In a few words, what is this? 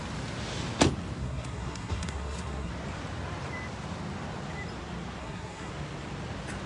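car door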